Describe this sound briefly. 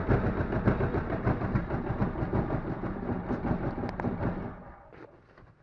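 Cold diesel engine cranked over on its starter motor after glow-plug preheating.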